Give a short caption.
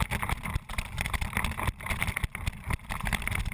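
Electric motors and gearboxes of a Tamiya Bullhead RC monster truck running continuously as it drives over a rough track and through grass, heard from a camera mounted on the truck. The truck is running on nearly flat batteries.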